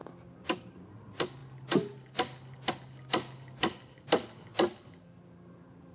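Hammer driving a 6-inch nail into a wooden pole frame: nine sharp strikes, about two a second, each with a short ring.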